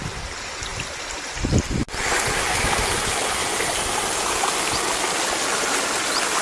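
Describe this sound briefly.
Shallow rocky stream running over boulders and small cascades: steady rushing and trickling water.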